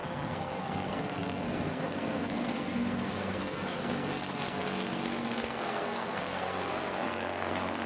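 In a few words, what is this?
diesel train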